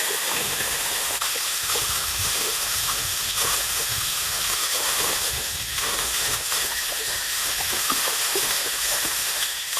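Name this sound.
water tap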